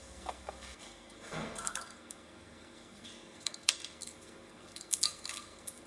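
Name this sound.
ice cubes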